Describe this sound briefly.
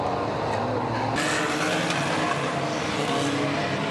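Engines of several pre-1970 banger racing cars revving and running together as they shunt and push against each other on a dirt track.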